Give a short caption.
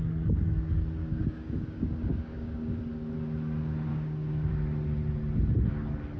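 A steady low engine hum with a few faint knocks.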